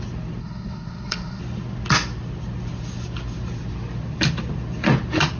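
Five short sharp clicks or taps of small hard objects. The loudest comes about two seconds in, and the last three come close together near the end.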